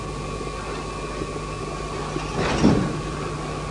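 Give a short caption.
Steady electrical hum and hiss of an old recording.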